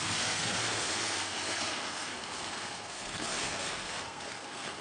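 Wind rushing over the microphone, loudest in the first second and a half and then easing, with a couple of short gusts later.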